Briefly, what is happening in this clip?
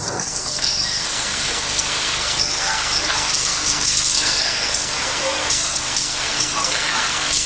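Blanking press in a steel works punching sheep-shear blanks from coiled steel strip: a steady machinery noise with light, irregular clicks and clinks of steel blanks.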